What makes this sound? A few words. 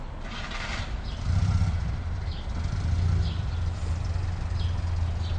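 car engine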